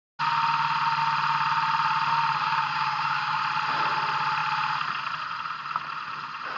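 BMW R1200GS boxer-twin motorcycle engine running at low revs as the bike rides slowly up a ferry ramp onto the car deck. The sound cuts in suddenly about half a second in, with a steady whine over it that stops about five seconds in.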